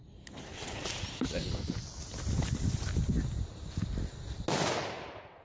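Footsteps rustling through dry leaves. About four and a half seconds in comes a single loud bang from a Weco Kanonenschlag firecracker with 4.5 g net explosive mass, which fades away over about a second.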